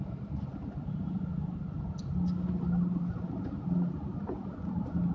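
A steady low motor hum, like an engine running nearby, under a few brief clicks as a backpack's zip and fabric are handled.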